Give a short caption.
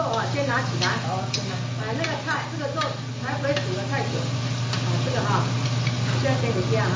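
Metal spatula stirring food in a wok over a gas flame, with repeated sharp clacks and scrapes of the spatula against the pan over a continuous sizzle of frying.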